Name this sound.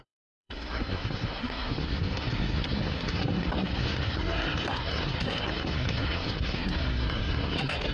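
background noise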